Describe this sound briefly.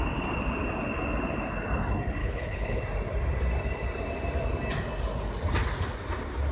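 R160A subway car rumbling along the track as it pulls into a station.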